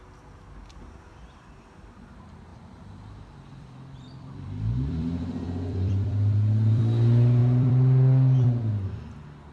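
A motor vehicle's engine comes up loud, rising in pitch over about a second. It runs steady for about three seconds, then drops in pitch and fades away.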